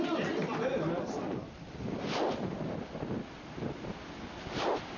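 Voices in a crowded bar for about two seconds. Then a steady rush of wind and surf on a stormy beach, with two short, loud whooshes: one about two seconds in and one near the end.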